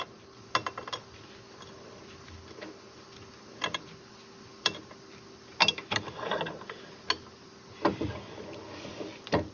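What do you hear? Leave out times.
Small metal parts and tools being handled and set down: a scattered series of sharp clicks and clanks, some ringing briefly, with short rattles, over a faint steady hum.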